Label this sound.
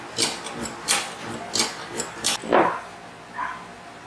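metal clicks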